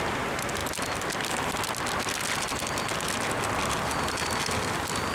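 Outdoor ambience: a steady hiss with many scattered light clicks and rustles, and a brief high tone near the end.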